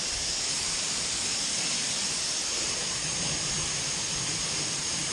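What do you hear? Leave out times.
Pressure washer lance spraying a high-pressure water jet onto a muddy tractor tyre and wheel: a steady, high-pitched hiss and whine of the spray.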